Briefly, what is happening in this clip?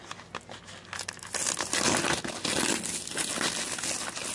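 Tearing and crinkling of packaging as a hobby box of O-Pee-Chee hockey cards is opened and its foil packs handled, in several bursts.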